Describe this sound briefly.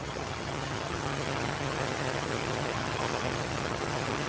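A steady rushing noise, like a stream or wind, with a few faint short high chirps.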